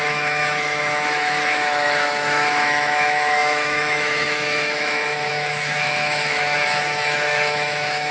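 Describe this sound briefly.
Hitachi RB24EAP's 23.9cc two-stroke engine blowing leaves.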